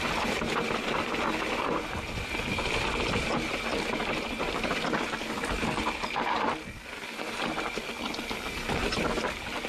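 Mountain bike riding down a rocky dirt trail: tyres rolling and crunching over dirt and stones, with the bike rattling and knocking over the bumps and a low rumble of wind on the microphone.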